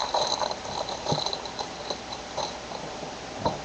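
Crinkling and crackling of a trading-card pack's wrapper being torn open and handled, busiest in the first second, with scattered crackles after and one sharper tap near the end.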